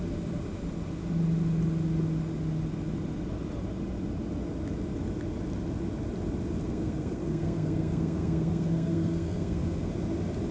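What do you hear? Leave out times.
Cabin noise inside a Boeing 737 taxiing.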